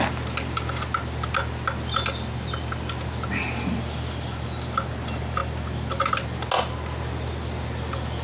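Scattered light metal clicks and clinks of hand tools working on an old outboard motor's powerhead as it is taken apart, with one sharper clank about two-thirds of the way through, over a steady low hum.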